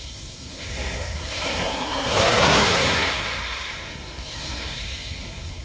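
Small sea waves breaking on a pebble beach and washing up over the stones. One wave swells to a peak about halfway through and fades away, followed by a smaller wash.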